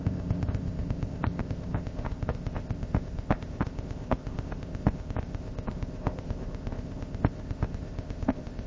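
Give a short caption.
Steady low hum of a stopped patrol car's engine idling, heard from its dash camera.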